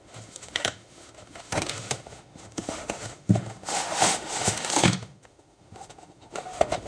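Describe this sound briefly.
A cardboard box being opened with scissors: irregular snips, scrapes and clicks of blades and cardboard.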